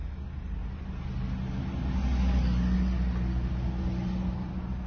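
A motor vehicle's engine running steadily, growing louder about two seconds in and then easing off.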